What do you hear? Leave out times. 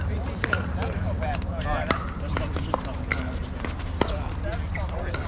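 Pickleball paddles striking plastic pickleballs during rallies on several courts at once: many sharp, irregular pops. Faint voices of players run underneath.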